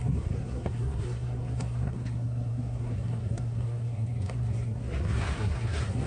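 Honda 90 four-stroke outboard idling with a steady low hum, with a few light knocks as a wire-mesh crawfish trap is hauled up. Water streams off the lifted trap near the end.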